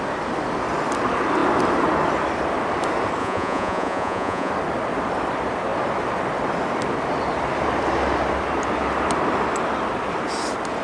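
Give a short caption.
Distant vehicle noise, a steady background rumble that swells and fades a few times, with a few faint small clicks from hands handling thread.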